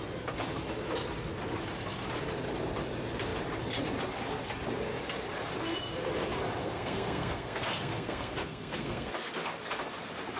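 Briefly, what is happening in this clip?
Freight train rolling past.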